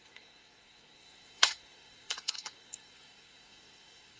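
Computer keyboard keystrokes: one sharp key press about one and a half seconds in, a quick run of about five presses around two and a half seconds, and two more near the end, over a faint steady hiss.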